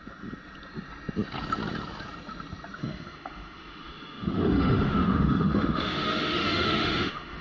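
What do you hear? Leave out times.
Scuba diver breathing through a regulator underwater.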